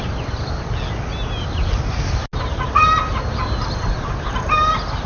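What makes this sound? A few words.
chicken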